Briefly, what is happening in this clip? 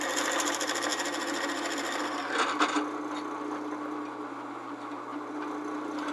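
Drill press running with a spade bit boring into a wooden 2x4, the motor humming steadily.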